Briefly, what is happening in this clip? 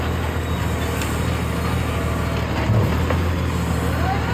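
Grapple truck's diesel engine running steadily as the Serco 8500 loader's hydraulics work the boom and grapple.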